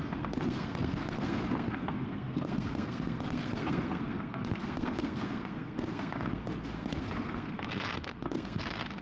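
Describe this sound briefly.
Aerial fireworks display heard from close to the launch site: shells bursting in a rapid, uneven string of sharp bangs over a continuous rumble and crackle.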